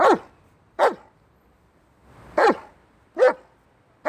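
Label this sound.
dog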